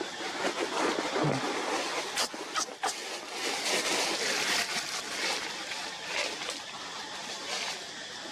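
Leaves rustling and branches creaking as a long-tailed macaque climbs about in a tree, with a few sharp twig snaps about two and a half seconds in.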